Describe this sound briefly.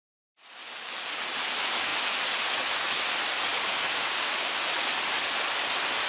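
Rushing whitewater in a river rapid.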